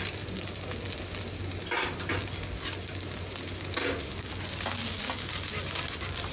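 Thick steak sizzling on a steel teppanyaki griddle, with two sharp clinks of steel spatulas against the griddle, a couple of seconds apart, the first the louder.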